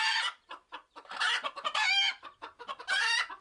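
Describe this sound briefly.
A flock of chickens clucking and calling, many short overlapping calls with brief lulls.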